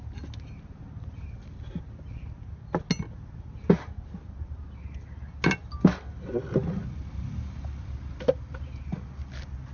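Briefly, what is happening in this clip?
Irregular light knocks and clinks of hand food preparation: a knife, garlic cloves and dishes tapping on a wooden chopping board, about a dozen separate taps with no steady chopping rhythm, over a low steady rumble.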